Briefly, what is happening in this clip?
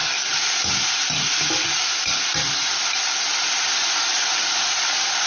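Minced garlic sizzling in olive oil in a stainless steel saucepan, with scattered crackles and pops.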